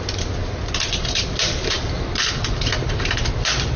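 An adhesive sticker being peeled off a laptop motherboard: a run of irregular sharp crackles and snaps, over a low steady hum.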